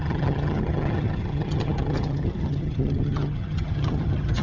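Small boat's outboard motor running steadily at trolling speed, a low rumble with wind buffeting the microphone and a few sharp clicks.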